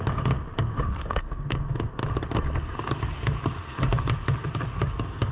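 Aerial fireworks going off in a rapid barrage: many sharp bangs and crackles, several a second, over a deep rumble from the shell bursts.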